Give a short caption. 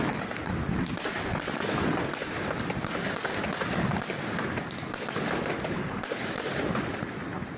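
Ground fireworks going off in the road.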